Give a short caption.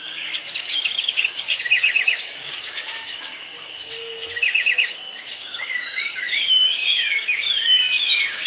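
Birds singing: many quick chirps and whistled sweeps in busy bouts with short lulls, over a steady high-pitched drone.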